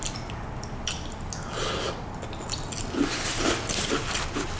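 A person biting into and chewing a panko-crusted deep-fried scallop close to the microphone, with scattered small crunching clicks.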